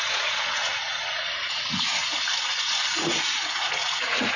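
Chicken and masala sizzling steadily in a hot karahi as about half a cup of water is poured in, with a few faint short sounds about two and three seconds in.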